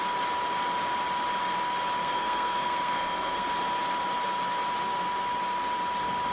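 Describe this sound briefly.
Steady 977 Hz sine tone, one unbroken pitch, over an even hiss of noise.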